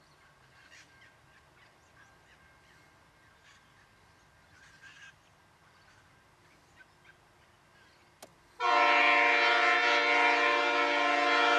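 Air horn of the approaching freight train's lead locomotive, NR 23, an NR class diesel. About eight and a half seconds in it sounds one long, steady, loud blast of several tones together. The blast lasts about three seconds and stops near the end.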